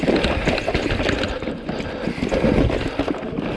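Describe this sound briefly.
Mountain bike riding fast down a dirt forest trail: tyres rolling over dirt and roots, with the bike clattering and knocking over the bumps.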